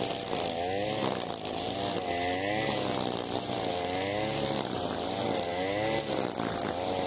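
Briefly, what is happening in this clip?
Alpina Star 55DP two-stroke gas brushcutter running at high revs while cutting tall grass.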